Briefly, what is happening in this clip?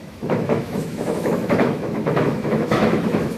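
Busy fish-market background.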